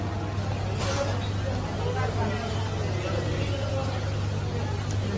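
Indistinct voices talking in the background over a steady low hum, with a brief swish about half a second in.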